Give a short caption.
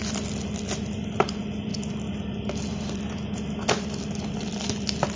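Metallic holographic gift wrap crinkling as a present is handled and cut open with scissors, in scattered sharp crackles over a steady low hum.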